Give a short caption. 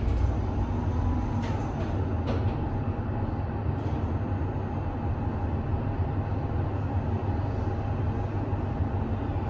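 Schindler 5000 machine-room-less passenger lift: a few short high beeps.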